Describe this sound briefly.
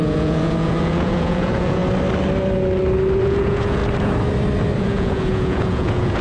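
A vehicle engine running continuously on a race track.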